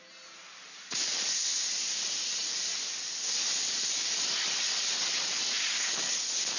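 A loud, steady hiss of rushing air that starts suddenly about a second in, wavers a little in strength, and cuts off suddenly near the end.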